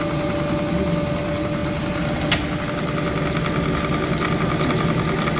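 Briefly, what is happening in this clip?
Jones & Shipman cylindrical grinder running.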